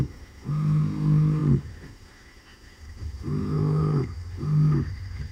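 Knapsack sprayer's pump humming in short runs, starting and stopping abruptly five times, each run under a second or so, at a steady low pitch.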